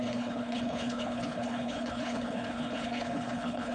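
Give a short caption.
Electric stand mixer switched on and running steadily, beating mashed bananas into the banana bread batter. A few clicks come first.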